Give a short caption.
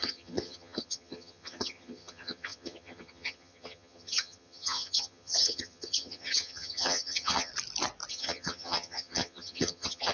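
Close-miked chewing and biting of jelly candies: soft, wet mouth clicks throughout.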